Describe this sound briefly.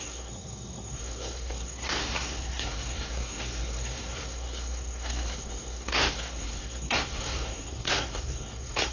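A steady, high-pitched chorus of forest insects, with several sharp cracks and rustles of leafy branches being snapped off and thrown down onto dry leaf litter.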